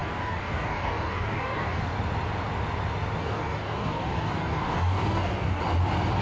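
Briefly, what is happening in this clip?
Fire engine on a code 3 response: its diesel engine runs under a steady rushing noise.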